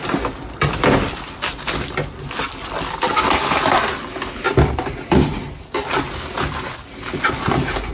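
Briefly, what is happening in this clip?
Plastic cling wrap being pulled from its box and crinkled as it is stretched and pressed over a metal tray, with scattered rustling and irregular sharp clicks and knocks.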